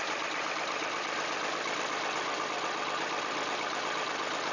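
Caterpillar D6B crawler bulldozer's diesel engine running steadily.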